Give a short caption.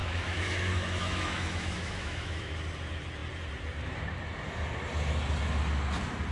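Street traffic.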